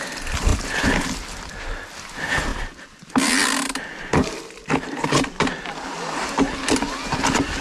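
Mountain bike ridden over rough trail: tyre noise on dirt with sharp knocks and rattles from the bike, and a short burst of rushing noise about three and a half seconds in.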